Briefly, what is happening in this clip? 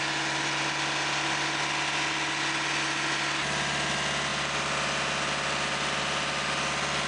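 Center-pivot irrigation pump unit running steadily with a loud humming, vibrating drone. The owner suspects the hum means the hydraulic pump is working under extreme pressure after a burst hydraulic line was repaired.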